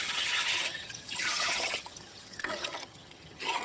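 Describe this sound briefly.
Water poured from a steel bowl into a large aluminium pot of chicken masala, in two main pours, as the water for the biryani is added.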